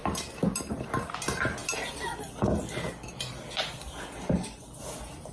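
Wooden spoon stirring butter in a glass measuring jug: an irregular run of taps, clinks and scrapes against the glass, with the two strongest knocks about two and a half seconds in and again a couple of seconds later.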